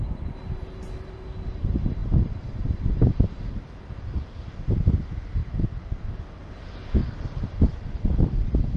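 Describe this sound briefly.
Jet engines of an Icelandair Boeing 757-200 running with a steady rumble and a thin high whine as the airliner lines up and rolls along the runway.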